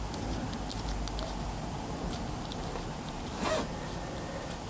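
Mostly quiet, with a few faint light clicks and a brief soft rustle from hands handling a small 3D-printed plastic gear and a small screwdriver; the sharpest click comes about three seconds in.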